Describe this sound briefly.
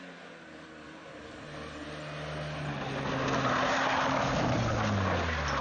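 A rally car's engine approaching hard and growing steadily louder, with loud tyre noise as the car slides through the bend.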